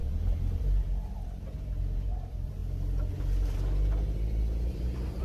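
Off-road 4x4's engine running steadily at low revs while driving over a dirt track, heard from inside the cabin. A short falling squeal is heard near the start and again near the end.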